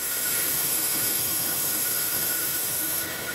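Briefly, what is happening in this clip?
Steady hiss of water rushing through a hot-water boiler's fill valve and copper supply piping as the system fills under city pressure.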